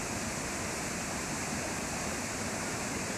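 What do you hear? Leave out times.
Manavgat Waterfall: river water pouring over a broad, low rock ledge, a steady rushing that stays even throughout.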